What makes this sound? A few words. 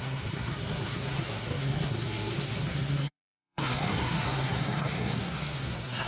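engine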